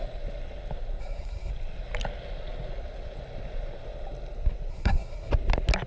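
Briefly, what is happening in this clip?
Muffled underwater sound picked up by a camera in its waterproof housing: water rushing and gurgling with a deep rumble, broken by scattered sharp clicks and knocks.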